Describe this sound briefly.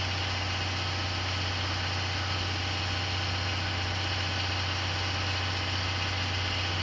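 Under-floor diesel generator of a 14-series SuHaFu 14 passenger coach running steadily with a low hum.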